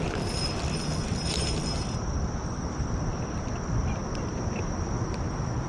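Insects buzzing in a steady, high-pitched drone, with one sharp click about one and a half seconds in.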